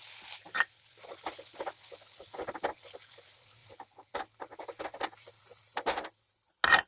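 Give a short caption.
Sliced onions and chutney ingredients frying in hot oil in a stainless steel pan.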